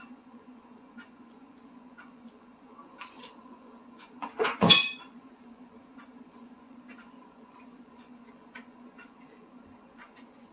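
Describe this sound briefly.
A silicone spatula scraping and tapping inside a plastic blender jar, making small faint clicks, as thick lentil batter is emptied into a glass bowl.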